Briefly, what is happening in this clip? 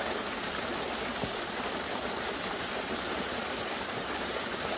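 Small moorland waterfall pouring into a stream.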